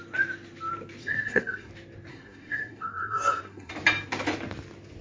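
Someone whistling a short, casual tune of separate high notes that step up and down. A couple of light kitchen clatters come near the end.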